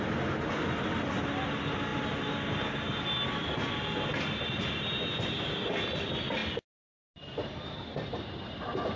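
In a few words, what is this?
train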